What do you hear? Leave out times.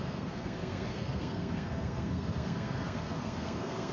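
Steady rumble and whine of jet aircraft engines running, with no change in level.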